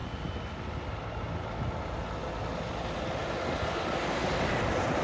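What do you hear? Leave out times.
Fire-department helicopter running close by on the ground before takeoff.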